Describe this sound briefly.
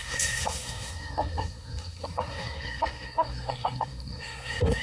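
Blue Face Hatch gamecock clucking in short soft notes.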